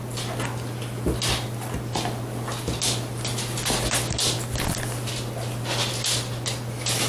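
Soft rustling and light clicks, scattered a few a second, over a steady low hum.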